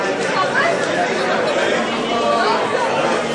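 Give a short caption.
Crowd chatter: many people talking at once, overlapping conversations at a steady level with no single voice standing out.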